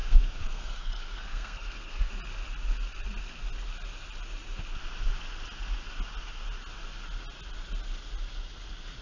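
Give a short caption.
Steady rushing of water from a river cascade.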